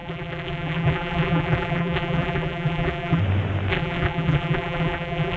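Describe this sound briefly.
A car driving along a road.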